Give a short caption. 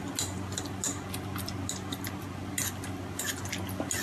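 Metal fork mixing minced pork with egg and soy sauce in a ceramic bowl: wet squelching with irregular clinks of the fork against the bowl, about a dozen in all.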